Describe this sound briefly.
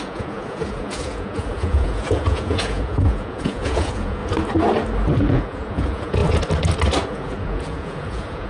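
Cardboard box and foam packaging handled while a network switch is unpacked: irregular knocks, taps and rustling.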